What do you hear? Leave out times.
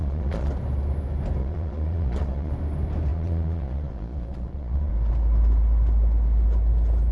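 A diesel truck engine and tyre noise on wet asphalt, heard from inside the cab as the truck runs down a wet mountain road.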